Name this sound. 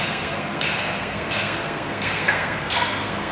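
scraping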